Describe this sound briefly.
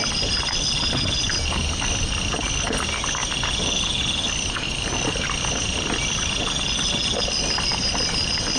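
Night insects chirping in repeating high trains.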